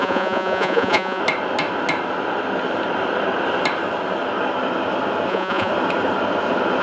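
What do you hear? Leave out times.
Light ball-peen hammer taps on a short copper tube held against a steel anvil face, each with a brief metallic ring.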